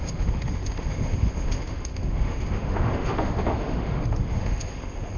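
Conway WME mountain bike ridden down a dirt downhill trail, heard from its mounted action camera: the tyres rumble over the ground and the chain and bike parts rattle with many sharp clicks, growing harsher for a moment about two and a half seconds in.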